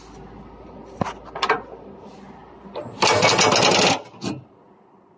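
Two sharp clicks, then about a second of fast metallic rattling clatter and a last click, from something being handled on the roller mill.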